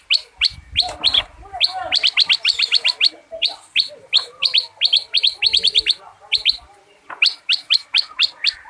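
Black-headed bulbul (kutilang sutra) calling in rapid runs of sharp, high chirps, several a second, broken by short pauses and a longer break about six and a half seconds in.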